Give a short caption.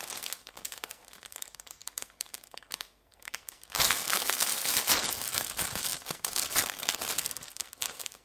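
Cardboard snack box torn open and the thin clear plastic wrappers of individually wrapped cinnamon rolls crinkling and tearing as they are handled and unwrapped, in several long stretches with short pauses.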